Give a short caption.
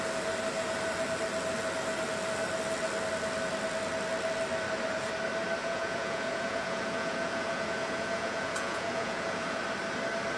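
Laser engraving machine running: a steady hiss with a high whine held on one pitch.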